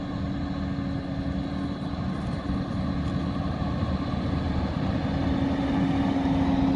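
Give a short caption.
John Deere tractor engine working hard under the load of a plough in the ground, running steadily.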